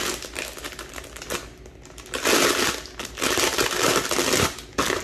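Clear plastic bag crinkling as it is handled and pulled open by hand, in irregular bursts with a short lull about one and a half seconds in.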